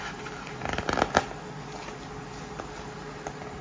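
A page of a paperback sticker book being turned: a short burst of paper rustling and flapping, starting about half a second in and loudest about a second in.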